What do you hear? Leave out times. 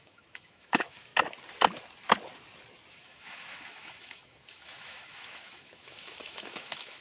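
Rustling of dry leaves and twigs as hands work through leaf litter and shallow muddy water.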